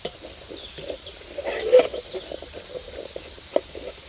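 A spoon stirring onions frying in oil in a metal camping pot: a series of short scrapes and taps against the pot, the loudest about two seconds in, over a faint sizzle.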